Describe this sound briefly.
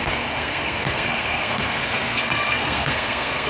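A basketball bouncing on an outdoor asphalt court.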